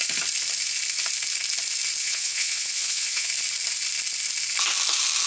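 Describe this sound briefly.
A butterflied salted mackerel frying in hot oil in a frying pan: a loud, steady sizzle that starts suddenly as the fish goes in, with scattered pops of spitting oil.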